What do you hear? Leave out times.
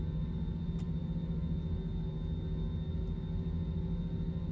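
Steady cabin rumble of an Airbus A321 taxiing on its jet engines at idle, with a droning hum over it and no rise in power.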